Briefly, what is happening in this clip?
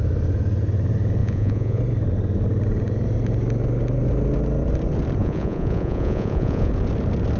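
Motorcycle riding at speed: wind rushing over the camera with the 2018 Honda Africa Twin DCT's engine running underneath.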